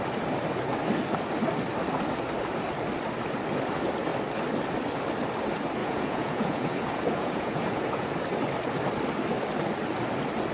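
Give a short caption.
Mountain stream rushing and splashing over a low rock ledge: a steady, unbroken rush of water.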